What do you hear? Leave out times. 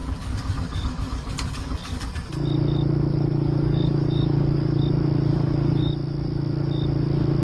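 Motorcycle engine running steadily.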